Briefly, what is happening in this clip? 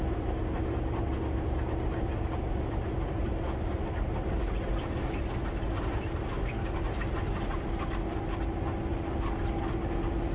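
Steady rumble of a truck's engine and road noise heard inside the cab while driving.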